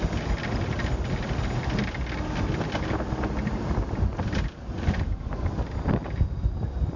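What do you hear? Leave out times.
Hong Kong double-decker tram running along its rails: a steady rumble and rattle of the car with repeated knocks.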